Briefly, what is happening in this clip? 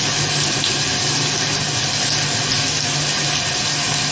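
Steady rushing noise with a low hum, like running water, with a few faint clicks from a knife peeling a potato.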